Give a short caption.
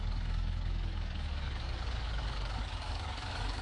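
Zetor tractor's diesel engine running steadily under load as it hauls a trailer through deep mud, a loud low-pitched drone.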